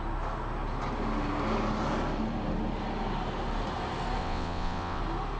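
A heavy concrete mixer truck drives past close alongside in slow traffic, its diesel engine and tyre noise swelling about a second in, over a steady low engine hum.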